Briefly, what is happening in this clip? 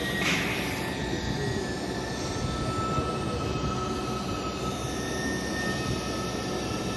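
TIG welding arc burning on a stainless-steel pipe: a steady hiss with a thin, high, constant whine.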